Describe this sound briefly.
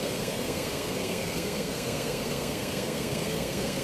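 Steady rush of water pouring through the open gates of a river weir, an even noise with no let-up.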